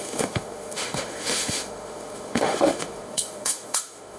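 Knife and fork cutting into cooked lamb shank on a plastic chopping board. Faint scraping at first, then, about two and a half seconds in, a handful of sharp clicks and knocks of the cutlery against the board.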